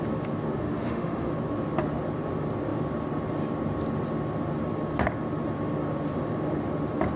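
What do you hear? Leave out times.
Steady background hum with occasional sharp metallic clicks as the steel parts of a CVT drive pulley (variator) are handled.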